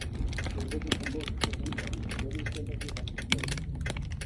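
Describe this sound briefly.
Muffled voices heard from inside a closed car, with many irregular light clicks and ticks.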